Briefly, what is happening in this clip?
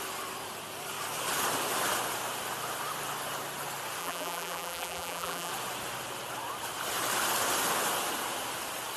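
Small sea waves breaking and washing up the sand at the water's edge.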